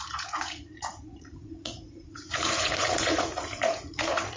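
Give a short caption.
Hot jaggery syrup poured from a pan through a steel mesh strainer into a metal wok, splashing steadily.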